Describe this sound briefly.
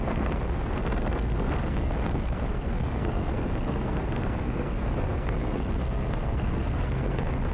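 Heavy, steady wind rush on the microphone of a camera on a moving motorcycle, with the engine's low hum running underneath.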